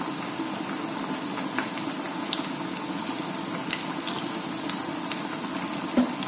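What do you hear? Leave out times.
Chana dal vadas deep-frying in oil in a kadai: a steady sizzle with scattered small crackles and pops.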